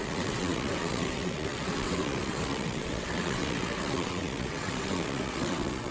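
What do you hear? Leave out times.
A JR 383 series tilting limited-express electric train passing through the station at speed: a steady rush of wheels on rail and air.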